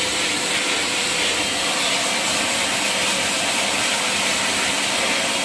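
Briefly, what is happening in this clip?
Pet grooming blower running steadily, a loud even rush of air from its hose nozzle with a faint steady motor whine, blow-drying a wet Shih Tzu's coat.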